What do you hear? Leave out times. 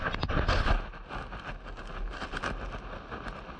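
Shallow surf washing up a sand beach around a GoPro at the waterline: a steady hiss of foam and swash.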